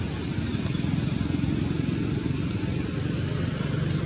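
Steady low rumble of a running engine, with a faint low hum in the second half and a few faint ticks.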